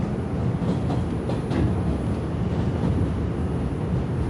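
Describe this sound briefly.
Steady rumble of a New York City subway train's wheels and motors, heard from inside the car as it runs along an elevated station platform.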